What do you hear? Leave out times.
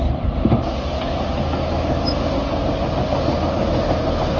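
Shantui DH17 C2 crawler bulldozer's diesel engine running steadily under load as it pushes a pile of dirt.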